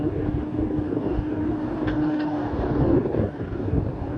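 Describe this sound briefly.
Hidromek 102B backhoe loader's diesel engine running under load, revving up in repeated surges as it pushes and moves earth.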